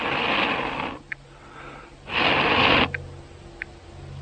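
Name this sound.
blowing on tinder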